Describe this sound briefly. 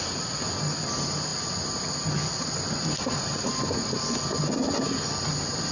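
Steady high-pitched chorus of insects droning in the forest.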